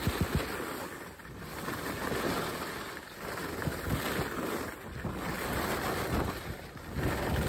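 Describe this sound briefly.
Wind rushing over the microphone and skis scraping on packed snow during a fast downhill ski run.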